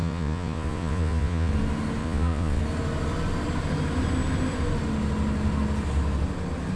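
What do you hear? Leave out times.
Scania OmniLink city bus under way, heard from inside.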